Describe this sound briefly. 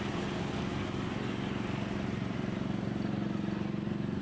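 Jet airliner engine noise.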